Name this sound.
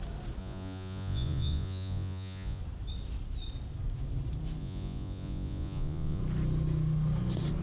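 vehicle engine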